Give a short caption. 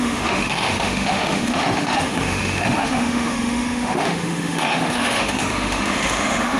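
Caterpillar 424B2 backhoe loader's diesel engine running steadily, its pitch wavering slightly with the hydraulic load.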